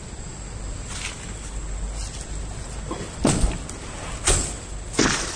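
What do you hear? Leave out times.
Footsteps crunching and snapping through dry bamboo stems and leaf litter close by.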